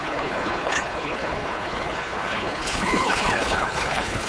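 Steady splashing and rushing of water as a herd of elk runs through a shallow river, with a few faint high calls about two and a half seconds in.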